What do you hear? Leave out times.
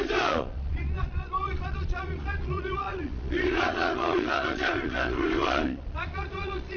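A large group of soldiers shouting words in unison, in several loud phrases with short breaks between them: a unit reciting its military oath together.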